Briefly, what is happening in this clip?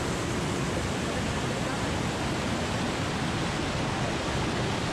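Bomburu Ella waterfall: a steady rush of falling water.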